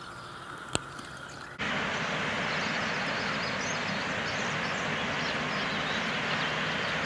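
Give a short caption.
Outdoor ambience.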